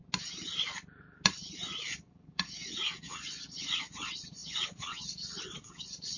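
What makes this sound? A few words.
knife sharpening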